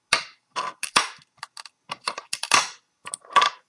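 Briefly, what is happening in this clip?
3D-printed PLA bar clamps clicking and clacking as they are picked up by hand and knocked against each other and the taped print bed: about a dozen sharp, irregular plastic clicks.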